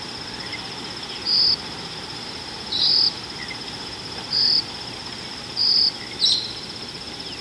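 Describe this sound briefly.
Insects calling in a steady high-pitched drone.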